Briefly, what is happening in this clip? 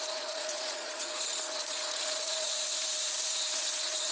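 Shark upright vacuum cleaner running and sucking up crunchy debris from a rug: a steady motor whine on one pitch under an airflow hiss that swells and eases, with crunching as the debris is drawn in.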